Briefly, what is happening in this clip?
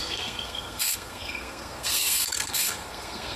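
Aerosol spray paint can hissing in short bursts.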